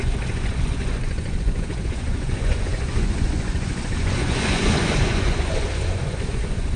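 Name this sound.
ocean waves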